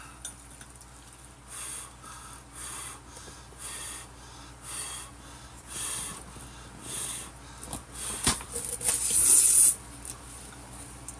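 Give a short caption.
Noodle slurping.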